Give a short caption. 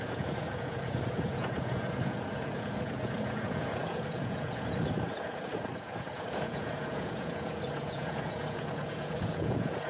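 A machine running steadily.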